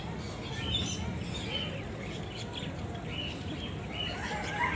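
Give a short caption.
Many small caged birds chirping steadily.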